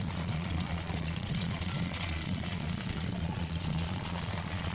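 Modified class pulling tractor's supercharged racing engines idling with a loud, steady, choppy rumble, held at low revs while the tractor stands hooked to the sled at the start line.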